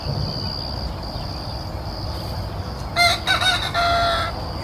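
A rooster crowing once, a short weak crow about three seconds in.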